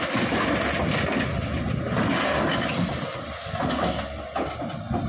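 SANY hydraulic crawler excavator running as it empties a bucket of earth and stones into a dump truck's steel body, the load spilling and rattling in with a steady, heavy mechanical noise.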